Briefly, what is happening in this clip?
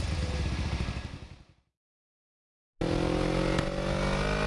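Kawasaki Ninja 250's parallel-twin engine running under way, its pitch climbing and dropping repeatedly as the bike accelerates and shifts gears.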